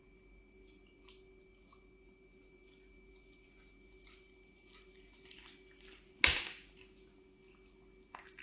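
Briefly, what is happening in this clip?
A dog eating a piece of fried dory from a hand: faint mouth clicks and chewing.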